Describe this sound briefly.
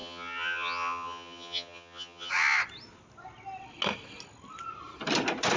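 Birds calling.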